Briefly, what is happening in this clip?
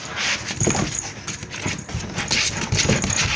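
Four-week-old pit bull puppies whimpering in short, irregular squeaks as they squirm over one another.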